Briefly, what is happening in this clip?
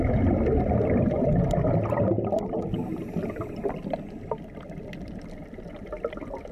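Underwater rush and rumble of bubbles and splashing water as divers plunge in from a boat overhead, with heavy surges of churning.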